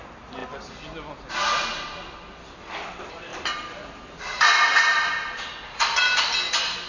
Next to the Louvre, Paris, France - Disassembling a scaffold in front of the Louvre, Paris.
Disassembling a scaffold in front of the Louvre, Paris.